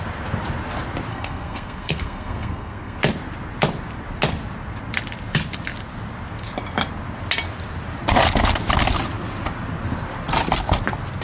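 Sharp cracks and knocks of a broken LG Chocolate phone being smashed against paving stones: single hits every second or so, then a quick flurry of cracks about eight seconds in and another near the end.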